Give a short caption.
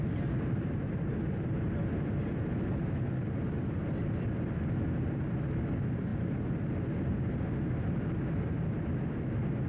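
Cabin noise of a Class 395 'Javelin' high-speed electric train running at speed, heard from inside the carriage: a loud, steady rumble of wheels, track and air, with a few faint light ticks and rattles.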